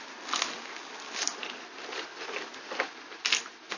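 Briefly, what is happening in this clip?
Close-miked eating of a cream-filled waffle: crisp waffle crust bitten and chewed, with many small irregular crackles and crunches mixed with soft, wet mouth sounds.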